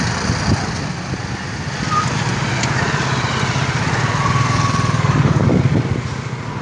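Motorcycle engines running in slow traffic as the bikes move off together, with road noise. The sound grows a little louder around five to six seconds in.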